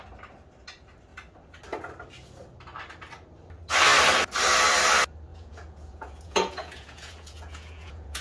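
A cordless power driver runs in two short back-to-back bursts, driving a bolt in. Light clicks and clinks of tools and parts come before and after.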